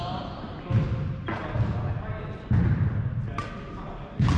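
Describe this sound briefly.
Badminton rackets striking a shuttlecock and players' shoes on a wooden court floor, sharp hits at irregular intervals in a large hall, with voices in the background.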